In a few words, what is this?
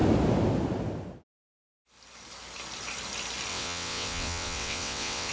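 surf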